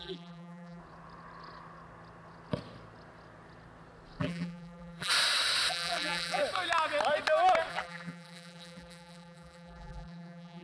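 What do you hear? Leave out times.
Sharp thuds of a football being kicked.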